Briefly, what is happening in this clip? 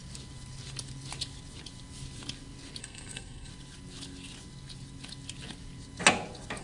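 Die cutting a 1/4-28 thread on brass stock, the tailstock die holder turned by hand: faint scattered ticks and crackles.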